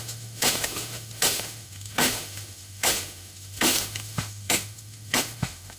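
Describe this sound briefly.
Chopping.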